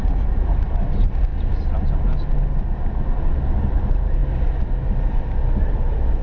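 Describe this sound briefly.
Silence.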